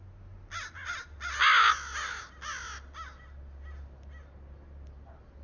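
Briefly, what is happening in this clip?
Crows cawing. A few scattered harsh calls come first.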